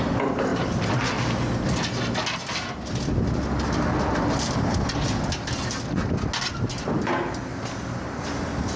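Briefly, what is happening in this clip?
CAT 314D LCR excavator's diesel engine running under load with a steady low hum while its hydraulic demolition shear crushes concrete and rebar, giving irregular cracks, crunches and metal clanks throughout.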